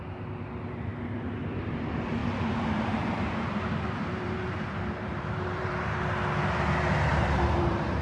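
Two road vehicles passing by, the tyre and road noise of each swelling and then fading. The second is louder and peaks about seven and a half seconds in.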